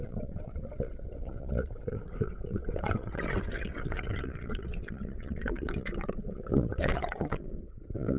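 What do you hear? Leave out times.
Muffled underwater water noise against an action-camera housing as a spearfishing diver swims up after a speared fish.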